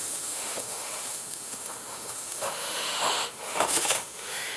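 Steady sizzling hiss from a wood-fired grill and its hot iron plate, with two short louder handling noises a little past halfway.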